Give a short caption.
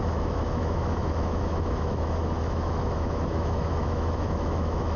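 Cessna 172's piston engine and propeller running steadily in cruise flight: an unbroken low drone with a constant hum above it.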